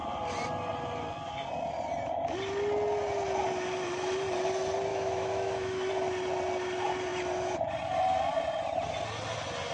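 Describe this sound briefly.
Electric hydraulic pumps of two radio-controlled model excavators running steadily as they dig mud, with a whining tone that holds and drifts in pitch as the booms and buckets move.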